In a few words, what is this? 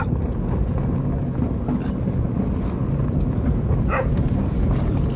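dog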